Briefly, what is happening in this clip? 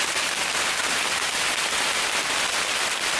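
Light rain falling steadily on a wet paved surface: an even hiss with many scattered sharp ticks and splashes of single drops hitting the puddled ground.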